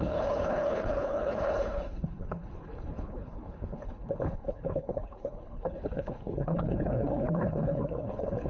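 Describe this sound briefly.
Scuba diver breathing through a regulator underwater.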